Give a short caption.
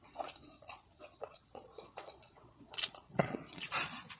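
Close-up wet chewing and lip-smacking of fried chicken.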